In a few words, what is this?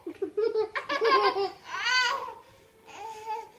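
toddler laughter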